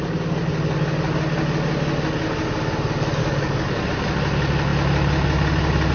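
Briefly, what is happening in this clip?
Ram heavy-duty pickup truck's engine idling steadily as the truck creeps slowly into the garage.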